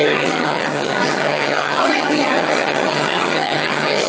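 Crowd chatter of many diners talking at once in a busy restaurant dining room, a steady hubbub of overlapping voices.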